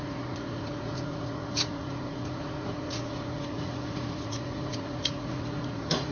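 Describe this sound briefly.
Small knives clicking and scraping on garlic cloves as they are peeled by hand.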